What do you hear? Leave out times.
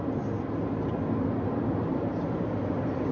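Steady road and engine noise inside the cabin of a 2021 Toyota RAV4 driving along at road speed, a low even rumble without change.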